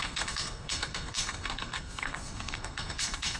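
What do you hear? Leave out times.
Computer keyboard typing: a rapid, uneven run of key clicks.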